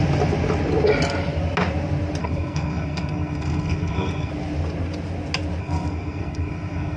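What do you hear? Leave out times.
Light clicks and ticks of a carbon brush and its holder parts being fitted into a mixer grinder motor with a screwdriver.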